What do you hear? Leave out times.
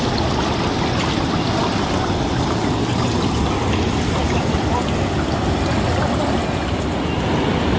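Steady rush of river water spilling over a low concrete weir.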